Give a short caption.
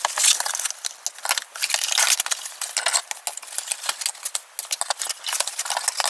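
Cardboard and plastic doll-box packaging being handled and pulled apart by hand. Irregular crinkling and rustling with short clicks and occasional scissor snips.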